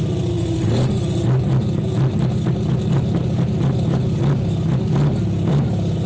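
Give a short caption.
Scania 143H 500's turbo-diesel V8 running through an open straight exhaust pipe: it idles steadily.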